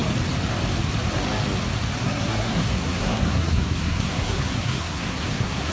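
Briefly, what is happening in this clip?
Heavy rain falling steadily onto flooded pavement.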